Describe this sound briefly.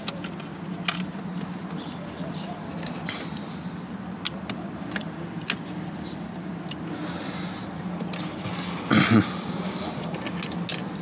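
Scattered small plastic and metal clicks from hands working at a steering column's clock spring (slip ring) and its screws.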